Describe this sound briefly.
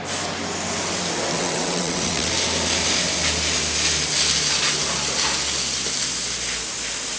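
Water jet from a garden hose nozzle spraying steadily onto the truck and the brick paving.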